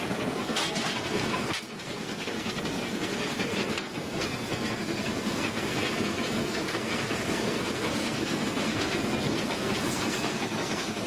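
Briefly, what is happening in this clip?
Footplate noise of GWR Hall class 4-6-0 steam locomotive 6990 Witherslack Hall running along the line.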